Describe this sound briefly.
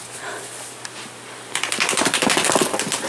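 A freshly bathed Italian greyhound moving about.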